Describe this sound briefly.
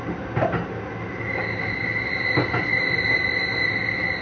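Kintetsu Urban Liner limited express running, heard from inside the driver's cab.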